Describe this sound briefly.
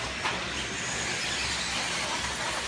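Electric 1/10-scale RC stadium trucks racing on an indoor dirt track: a steady wash of motor and tyre noise echoing through the hall.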